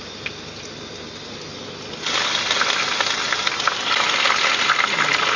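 Raw mutton pieces dropped into a kadai of hot oil and browned onions, setting off loud sizzling and crackling that starts suddenly about halfway through. Before that there is only a low hiss from the pan and a couple of small clicks.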